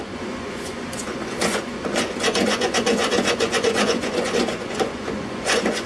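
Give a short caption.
A hand scraper scraping rust and loose scale off the rusted top of a metal electrical box, in spells of rapid strokes with short pauses between. This is the surface being cleaned back so that a two-part filler compound will bond.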